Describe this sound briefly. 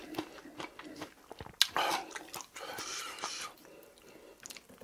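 Close-up eating sounds.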